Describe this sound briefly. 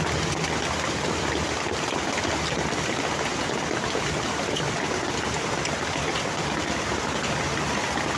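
Rain falling on a plastic tarp shelter: a faint, steady patter of many small drop ticks.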